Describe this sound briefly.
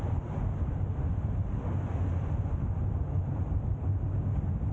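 Car on the move: a steady low rumble of engine and tyres on the road.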